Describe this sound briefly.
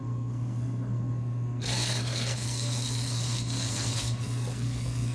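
LEGO Mindstorms EV3 servo motors and plastic gears whirring as an XYZ gantry machine runs its programmed motion.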